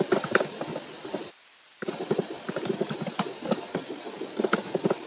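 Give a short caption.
Typing on a computer keyboard: two runs of rapid key clicks.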